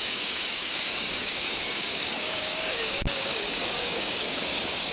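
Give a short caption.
Zip line trolley pulleys running fast along the cable: a loud, steady high-pitched hiss.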